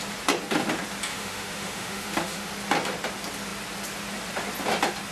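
SN95 Mustang wiring harness being handled and pulled through the door opening: loose wires and plastic connectors rustling and knocking in irregular clicks. Underneath is a steady hiss of rain and a low steady hum.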